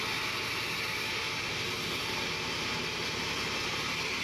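Sawmill machinery running steadily without a cut: a loud, continuous drone over a fast, even low chugging pulse.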